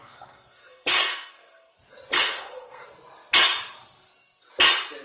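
A 115 lb barbell with bumper plates striking the gym floor on touch-and-go deadlifts: four sharp impacts about a second and a quarter apart, each fading quickly.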